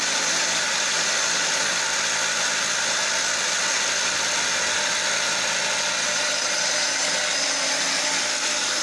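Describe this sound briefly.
Wood-turning lathe running steadily, its motor humming while a hand-held cutting tool scrapes and cuts grooves into the spinning wooden spindle.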